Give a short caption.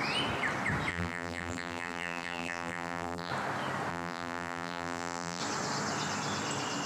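Songbirds singing faintly over a steady quiet outdoor background.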